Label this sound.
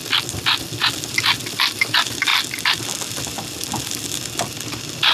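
pepper mill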